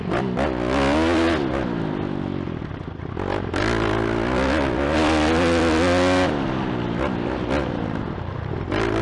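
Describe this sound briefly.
YCF pit bike's single-cylinder four-stroke engine being ridden hard on a dirt motocross track, loud and close up from the rider's helmet. Its pitch climbs and drops again and again as the throttle is opened and shut.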